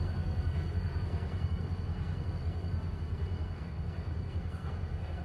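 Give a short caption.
Freight train passing close by: a heavy low rumble with rapid wheel clatter over the rail joints.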